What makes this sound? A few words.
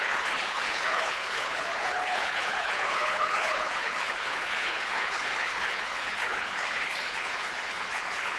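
applause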